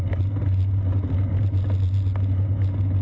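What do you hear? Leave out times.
Loud, steady low rumble of a bicycle rolling over pavement, heard as road vibration and wind through a seat-post-mounted GoPro Hero 2 in its housing.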